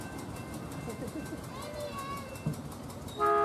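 Murmur of people talking around the train, then near the end a miniature train's horn sounds one loud, steady multi-note blast.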